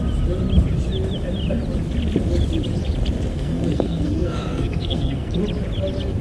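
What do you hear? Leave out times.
Chickens clucking low and softly, over a constant chatter of many short, high chirps.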